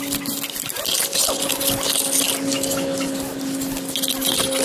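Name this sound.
leaves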